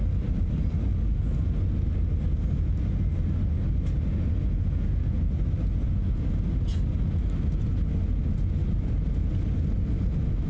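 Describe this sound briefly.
Steady low rumble inside the cabin of an Airbus A320 on approach with flaps extended: engine and airflow noise, with a faint steady hum above it.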